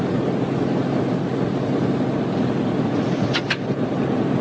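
Boeing B-17 Flying Fortress's four Wright Cyclone nine-cylinder radial engines running with a steady drone, held on the runway before takeoff. Two short sharp clicks sound about three and a half seconds in.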